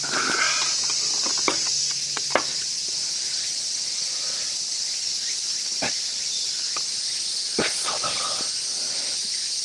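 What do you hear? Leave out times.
Steady high-pitched insect chorus, with a few light clicks and knocks now and then.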